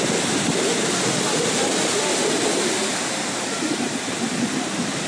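Sea surf breaking and washing up the sand in a steady rushing noise.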